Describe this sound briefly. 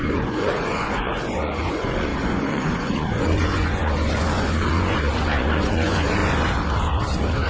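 Petrol-engined grounds-maintenance machine running steadily.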